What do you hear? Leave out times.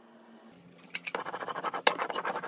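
Crumbs being swept and wiped off a desktop by hand.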